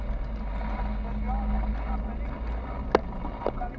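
Car driving at low speed, heard from inside the cabin: a steady low road and engine rumble, with a couple of sharp clicks or rattles about three seconds in.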